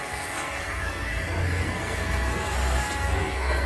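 Electric hair clippers buzzing steadily as they are run over a man's short hair.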